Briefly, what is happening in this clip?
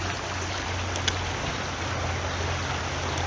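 Water flowing steadily in a stream, a continuous rushing.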